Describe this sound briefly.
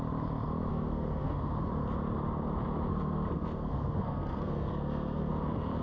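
Dirt bike engine heard from the riding bike itself, pulling through the gears.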